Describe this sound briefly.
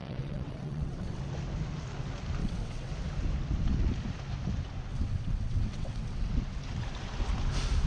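Wind buffeting the camera microphone: a steady, gusting low rumble.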